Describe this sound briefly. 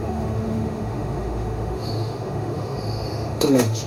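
Hot tea poured from a steel pot into a stainless-steel vacuum flask in a steady stream.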